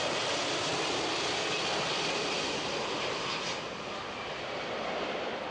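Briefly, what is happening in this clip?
McDonnell Douglas MD-11 tri-jet's engines passing close on approach: a loud jet whine whose tones fall slowly in pitch.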